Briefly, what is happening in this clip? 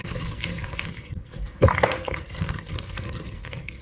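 Hydrophobic chalk being squeezed and crumbled by hand over a bowl: irregular soft crunches and fine crackling as the lumps break into powder.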